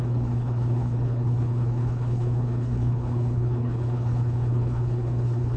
Sound effects > Objects / House appliances
Garage door in distance at interior perspective.